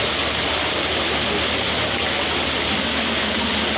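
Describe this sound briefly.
Small waterfall splashing steadily over rocks.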